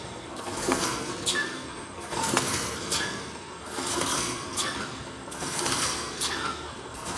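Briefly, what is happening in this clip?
Automatic wire mesh panel welding machine, fed with pre-cut line and cross wires, running through its repeating weld cycle.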